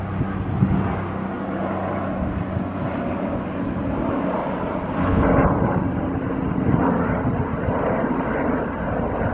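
Helicopter flying overhead at height, its engine and rotors giving a steady distant drone.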